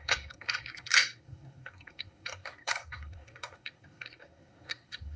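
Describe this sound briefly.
Irregular small plastic clicks, taps and rattles from handling a plastic toy train engine and its small parts on a desk.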